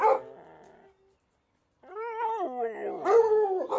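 A Doberman barks once, then after a second's pause gives a long, wavering, drawn-out cry that breaks into louder barks near the end.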